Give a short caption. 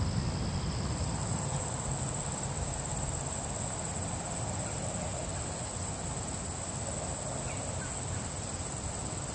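Steady, high-pitched insect trilling.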